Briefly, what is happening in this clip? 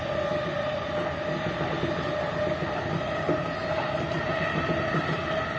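JR East E233 series electric train running at speed, heard from inside the driver's cab: a steady rumble with a steady whine over it, and a few short clicks from the wheels on the track.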